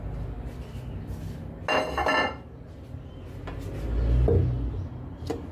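A ceramic plate clinking twice with a short ring about two seconds in, then a dull thump a couple of seconds later as a raw whole chicken is set down in a stainless steel pressure cooker pot.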